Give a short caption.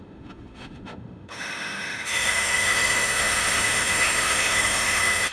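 Light clicks and taps of tools being handled on a copper sheet.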